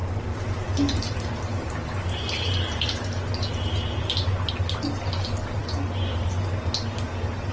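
Rice-flour batter fritter deep-frying in hot oil in an iron karahi: the oil bubbles and sizzles around it, with scattered sharp pops and crackles over a steady low hum.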